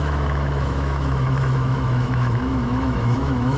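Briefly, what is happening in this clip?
1-litre stock car engine racing, heard from inside the cockpit, its pitch rising and falling with the throttle.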